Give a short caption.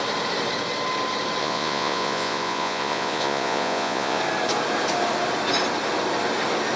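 Two NR class diesel-electric locomotives passing close below, their engines running.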